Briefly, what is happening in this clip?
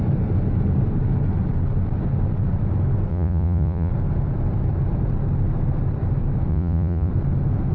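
Combine harvester running under load while harvesting corn, heard from inside the cab: a loud, steady low drone from the engine and machinery.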